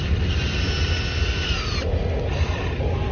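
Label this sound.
RC excavator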